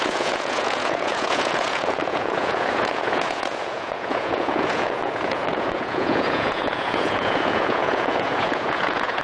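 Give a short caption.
Many fireworks and firecrackers going off at once: a dense, continuous crackling and popping, steady in level with no single big boom.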